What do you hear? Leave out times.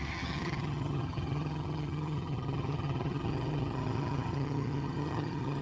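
Honda FourTrax ATV's four-stroke engine running while riding a rough trail, its note rising and falling over and over as the throttle is opened and eased.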